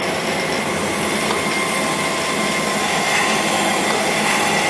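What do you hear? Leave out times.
Cam grinder's abrasive wheel wet-grinding a lobe of an FE Ford solid roller camshaft under coolant, a steady grinding noise over the hum of the machine.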